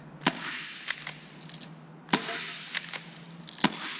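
FN FNS-9 CO2 airsoft pistol firing BBs: three sharp cracks about a second and a half apart, with fainter clicks between them.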